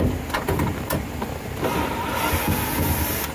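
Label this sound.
cordless drill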